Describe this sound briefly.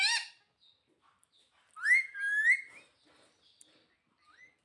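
Indian ringneck parakeet calling loudly.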